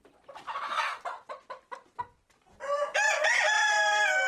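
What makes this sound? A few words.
rooster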